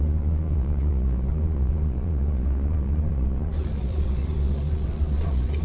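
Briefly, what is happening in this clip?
Loud, steady low rumble inside the cabin of an Airbus A320neo rolling along the runway after landing.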